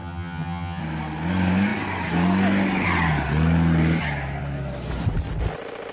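Off-road competition jeep's engine revving up and down repeatedly as it crawls over rock, with a loud hiss of tyres scrabbling on the rock, strongest in the middle. The engine sound breaks off near the end.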